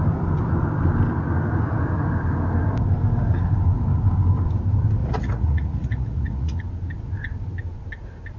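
Road and engine noise inside a Ram Promaster City camper van's cabin, a steady low rumble that fades as the van slows for a stop sign about five and a half seconds in. Then the turn-signal indicator ticks evenly, about three clicks a second.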